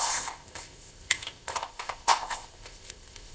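Paper rustling and tapping as die-cut paper pieces are sorted and picked out of a pack: a handful of short, quiet rustles and taps, the sharpest about a third of half a second in.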